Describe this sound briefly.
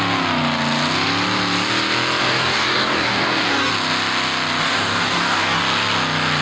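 A modified-class pulling tractor's supercharged engine runs at full throttle while pulling the sled.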